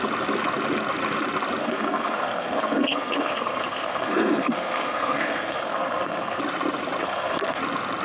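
Steady hiss of an indoor swimming pool hall, with a few faint knocks and splashes as a swimmer climbs out of the water onto the deck. One sharp click or slap stands out about seven seconds in.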